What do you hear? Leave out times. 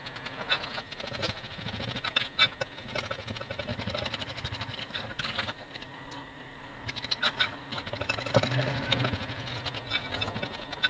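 Fingertips rubbing butter into flour and sugar in a glass mixing bowl: a faint, dense scratchy crackle.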